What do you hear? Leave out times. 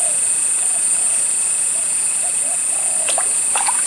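Ambient insect chorus.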